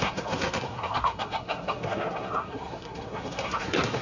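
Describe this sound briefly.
A mixed flock of chickens, jungle fowl among them, clucking and calling in a pen.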